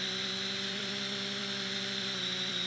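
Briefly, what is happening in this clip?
Neewer quadcopter's motors and propellers buzzing steadily in flight, heard close up from its own onboard camera.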